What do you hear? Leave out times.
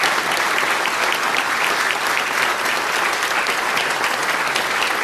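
A large audience applauding.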